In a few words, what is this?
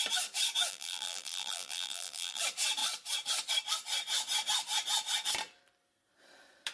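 hacksaw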